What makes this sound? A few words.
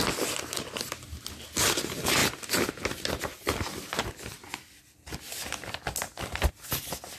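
paper and plastic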